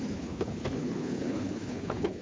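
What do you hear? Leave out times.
A steady low rumble, with scattered light clicks and taps as a cardboard sleeve is handled and slid along a plastic tool case.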